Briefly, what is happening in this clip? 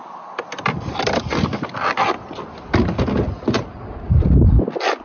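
VW Golf Mk6 interior door panel being pried and pulled off the door with a plastic trim tool.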